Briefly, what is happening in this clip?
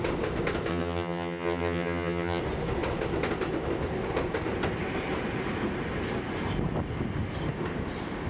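A New York City Subway 7 train of R142A/R188 cars pulling out past the platform, its wheels clacking over the rail joints in quick, irregular clicks over a steady rumble.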